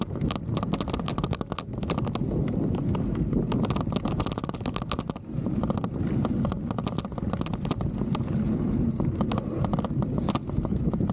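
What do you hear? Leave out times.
Handlebar-mounted Insta360 X3 camera rattling and knocking on its loose mount as the mountain bike rolls over rough grass and dirt: a dense, continuous clatter over a heavy rumble of tyre and trail noise. The mount was not solid, which is why the camera itself is so noisy.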